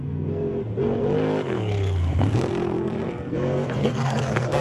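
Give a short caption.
Off-road race truck engine. First it is heard from inside the cab under a dense rattle and clatter from the rough ride.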